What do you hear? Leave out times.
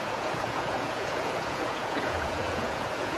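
Mountain stream running with a steady, even rush of water.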